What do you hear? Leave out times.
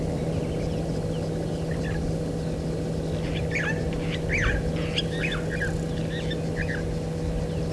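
Wild birds calling in three bouts of short, quick chirps.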